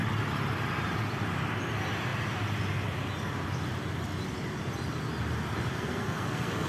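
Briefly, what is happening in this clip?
Steady hum of road traffic, with no single vehicle standing out.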